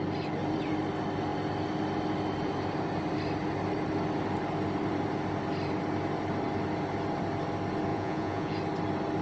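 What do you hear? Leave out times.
A motor running with a steady hum of several held tones, with a few faint short high chirps over it.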